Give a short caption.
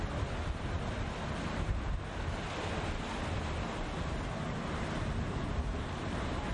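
Steady rush of breaking waves in the inlet, with wind buffeting the microphone.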